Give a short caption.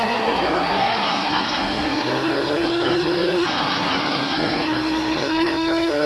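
Sport motorcycle engine accelerating hard through the gears from a standing pull-away. The pitch climbs.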